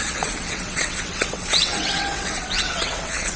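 Short bird chirps, several in a row, over a steady high-pitched insect drone, with one longer faint whistling call about one and a half seconds in.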